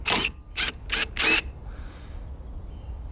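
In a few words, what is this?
cordless drill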